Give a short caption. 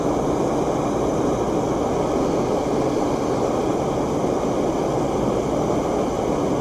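MAP gas hand torch burning with a steady hiss, its flame heating a copper cable lug so solder melts into the crimp.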